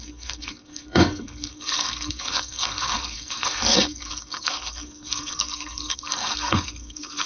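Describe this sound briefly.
Sauce-coated chicken pieces being mixed by hand in a bowl: wet squishing and the crinkle of a plastic food-prep glove.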